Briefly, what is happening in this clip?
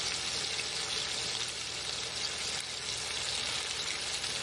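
Chicken thighs searing in fat in a cast iron skillet, a steady sizzle.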